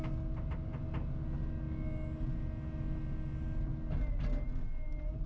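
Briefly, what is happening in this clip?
Cat 306 mini excavator working: its diesel engine runs steadily under load, with a hydraulic whine that slowly drops in pitch.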